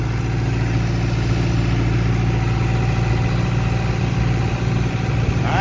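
Tractor engine running steadily as the tractor drives along the road, heard from the driver's seat.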